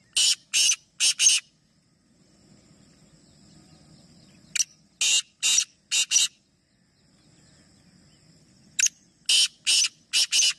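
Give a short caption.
Black francolin (kala teetar) calling.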